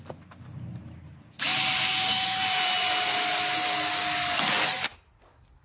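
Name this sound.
drill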